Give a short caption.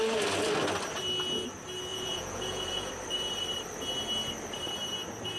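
JCB backhoe loader working.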